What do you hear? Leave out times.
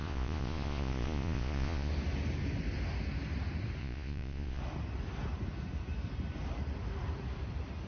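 Freight train of autorack cars rolling past, a steady loud rumble of steel wheels on rail with irregular clacks as the wheels pass.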